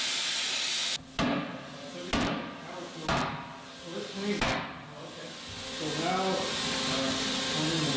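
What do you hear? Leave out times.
Plasma cutter hissing steadily as it cuts through a steel frame cross member.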